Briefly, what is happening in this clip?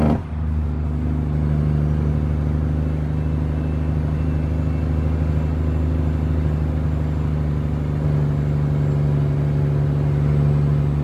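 Heavy truck's diesel engine heard from inside the cab, running steadily under load on the road.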